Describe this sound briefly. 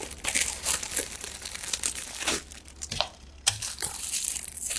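A small clear plastic bag crinkling and tearing as it is worked open by hand to get a keychain out. The rustling comes in irregular bursts with a few brief pauses.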